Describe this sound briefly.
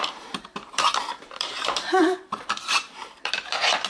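Plastic diamond-painting trays clicking and clattering against a wooden tray holder as they are pulled out of its slots and handled, a run of short light knocks and scrapes.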